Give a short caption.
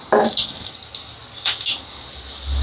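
Besan-battered cauliflower fritters deep-frying in mustard oil in a kadai.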